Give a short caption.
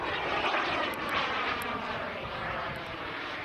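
KingTech K-140 model jet turbine powering a CARF Ultra Flash RC sports jet in flight: a steady jet rush with a high turbine whine that falls and rises in pitch over and over as the plane passes back and forth.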